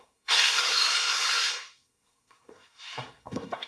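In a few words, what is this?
cordless drill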